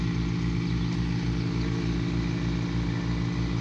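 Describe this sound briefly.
Irrigation pump engine running steadily, with an even low chugging beat.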